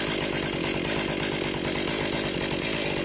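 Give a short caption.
Stihl MS 261 chainsaw's 50 cc two-stroke engine idling steadily, with no revving.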